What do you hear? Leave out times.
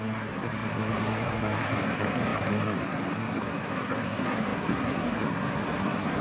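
Diesel engines of a Sonalika and a Farmtrac tractor hitched back to back for a tug-of-war, both running steadily with a constant low hum.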